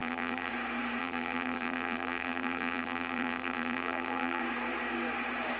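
CB radio speaker giving out a steady hiss of static with a low, steady hum tone running through it, like an open carrier on the channel.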